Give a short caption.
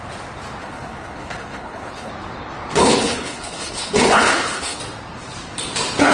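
Punches landing on a hanging Everlast heavy bag.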